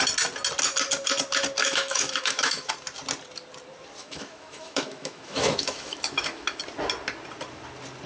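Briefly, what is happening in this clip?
Pliers and a screwdriver clicking and scraping against screws and nuts on a metal avionics chassis while working at a fastener that will not come off.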